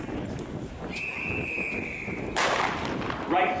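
Starting gun fired for a running race: a single sharp shot with a brief echo, preceded by a steady high tone held for about a second and a half.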